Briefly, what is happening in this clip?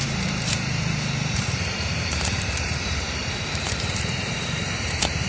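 Outdoor cooking sounds: a steady sizzling hiss with scattered sharp crackles and pops.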